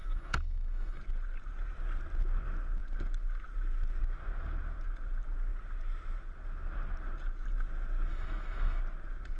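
Steady rush of river water around a paddled raft, with wind rumbling on the camera microphone and a sharp knock about half a second in.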